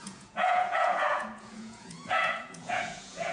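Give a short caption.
A dog barking over and over, short barks in quick runs of two or three, with brief gaps between the runs.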